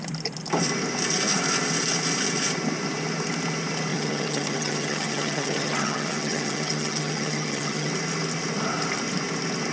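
Water running down a cast iron drain line overhead as fixtures upstairs are run to test a seeping lead bend: a steady rushing hiss that picks up about a second in, brighter for a moment soon after.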